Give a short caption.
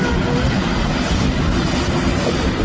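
Steady rumble of a passing motorboat's engine and its wake on the water, mixed with gusty wind buffeting the microphone.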